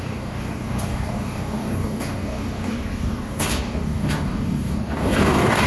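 Steady low rumble of an idling vehicle engine, with a few faint clicks and a louder rushing noise for about a second near the end.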